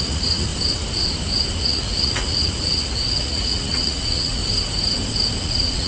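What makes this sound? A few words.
cricket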